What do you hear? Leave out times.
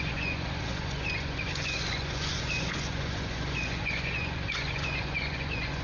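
Birds chirping in a dawn chorus over a steady high trill.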